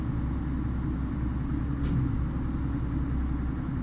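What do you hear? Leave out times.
Steady low rumble of heavy construction machinery engines running.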